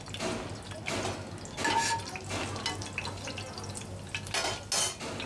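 Cumin and mustard seeds crackling and spluttering in hot oil in a small pan, the tempering stage of the cooking, with a spatula stirring through them. A few sharper, louder snaps stand out about one and a half seconds in and near the end.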